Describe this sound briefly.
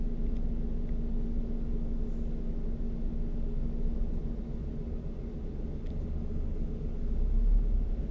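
Scania N94UB single-deck bus's diesel engine running, with low road rumble, heard from inside the passenger saloon.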